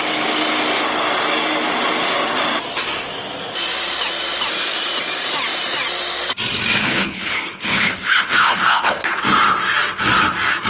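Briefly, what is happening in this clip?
A wood lathe spinning a pine 2x2 while a turning tool cuts it round, a steady scraping hiss with a faint hum.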